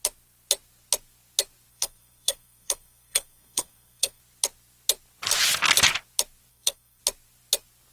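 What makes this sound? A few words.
clock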